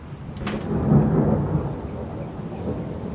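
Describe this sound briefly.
Steady rain falling, with thunder.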